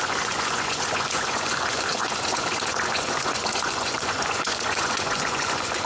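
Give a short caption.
Chicken and bottle gourd curry bubbling steadily in a nonstick pan, a constant fine crackle of bursting bubbles in its liquid, with one sharper pop late on.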